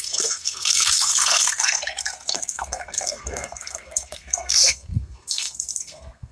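Water splashing irregularly, busiest at first and then in scattered splashes, with one louder splash about four and a half seconds in.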